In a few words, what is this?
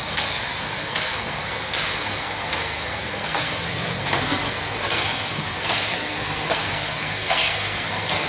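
footsteps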